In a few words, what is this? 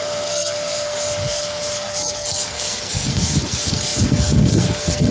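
cloth rubbing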